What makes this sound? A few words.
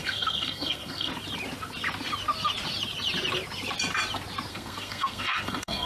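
chicken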